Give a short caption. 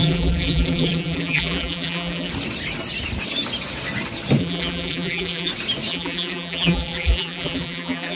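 Many small caged birds chirping together, short high calls overlapping without a break, with a couple of faint knocks.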